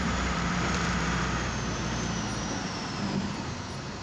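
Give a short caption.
Air-cooled Deutz diesel engine of an Otokar M-2000 bus, heard from inside the cabin, running steadily under way with a high whine over its low drone.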